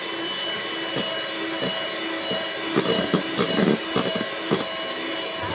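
Electric hand mixer running steadily, its beaters whipping an ice cream mixture in a plastic basin until it turns fluffy.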